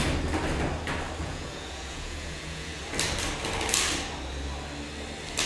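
3 lb combat robots colliding in the arena: Ti's weapon striking Fallout with a handful of sharp metallic hits over a steady low hum, tearing at Fallout's wheels and underside.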